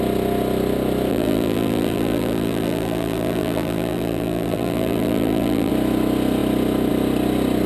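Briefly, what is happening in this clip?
Small gas engine of a Powerhorse 20-ton horizontal dual-split log splitter running steadily, driving its hydraulic pump.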